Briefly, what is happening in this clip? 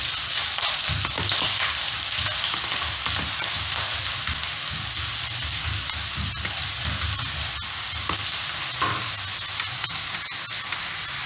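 Sliced onions sizzling steadily as they fry in oil in a nonstick pan.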